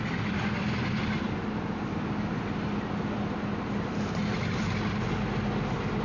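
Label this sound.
locomotive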